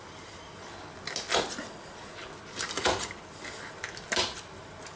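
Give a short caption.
Poultry shears cutting through a whole roast duck.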